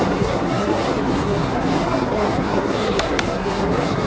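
Whiteboard eraser rubbing back and forth across a whiteboard, a steady scrubbing noise, with two light clicks a little after three seconds in.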